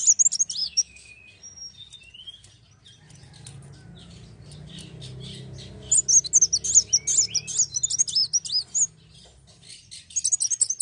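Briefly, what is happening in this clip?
A kolibri wulung sunbird singing.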